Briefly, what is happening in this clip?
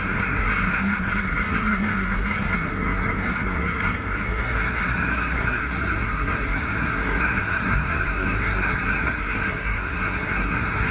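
Snowmobile engine running at trail speed while riding over snow.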